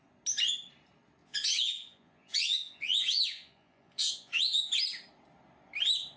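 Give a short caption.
Lovebird calling: sharp, high-pitched chirps in quick clusters of a few at a time.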